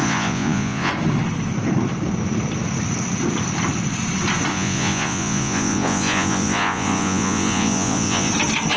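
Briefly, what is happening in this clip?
A Caterpillar 320D long-reach excavator's six-cylinder diesel engine runs steadily under load while it digs, with scattered knocks and clanks from the bucket working mud and stones. A steady high-pitched whine runs alongside.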